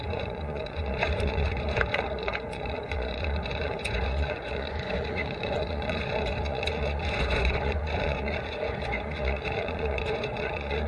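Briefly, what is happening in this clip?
Wind buffeting a handlebar-mounted camera and the steady hum of a bicycle riding on asphalt on 30 mm slick road tyres, with small knocks and rattles from the bars.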